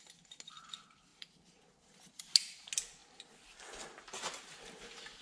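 Metal climbing gear on a rope clinking in scattered sharp clicks, then a rustling scrape of clothing and boots against the rock from about three and a half seconds in.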